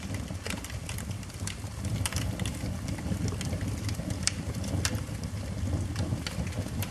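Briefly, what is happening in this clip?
Stamp album pages burning in a fireplace: the flames make a low, fluttering rumble, with scattered crackles and snaps from the burning paper.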